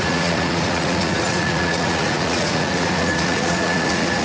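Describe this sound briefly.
Labelmen PW-260R label printing press running steadily: a continuous mechanical din with fast, fine ticking, a low hum and a high whine.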